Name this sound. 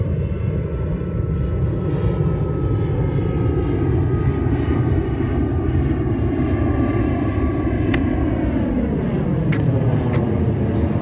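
aircraft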